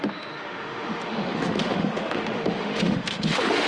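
Water splashing and lapping around a kayak, with scattered small knocks and taps, getting louder near the end.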